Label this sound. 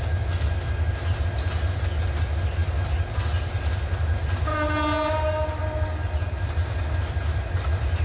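train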